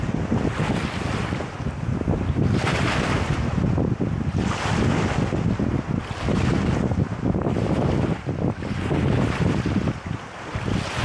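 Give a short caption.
Strong, gusty wind rumbling on the microphone, with choppy lake waves washing at a rocky shore.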